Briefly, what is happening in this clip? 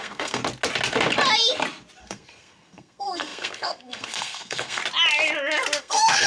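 A child's voice vocalizing in two long bursts with a short lull between, mixed with plastic toy figures knocking and clattering on a desk.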